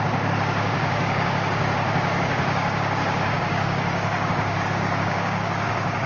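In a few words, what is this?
tractor engine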